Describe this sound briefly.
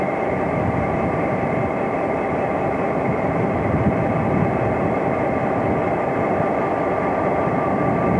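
Diesel locomotives idling, with a steady engine noise and several constant whining tones over it.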